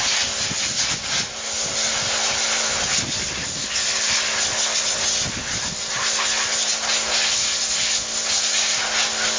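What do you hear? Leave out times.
Compressed air blowing from an air-hose nozzle to clean off a 15 HP Johnson outboard.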